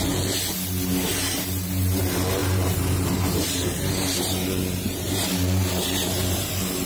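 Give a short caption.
Pressure washer running, its motor giving a steady hum under the hiss of the water jet spraying the car's body.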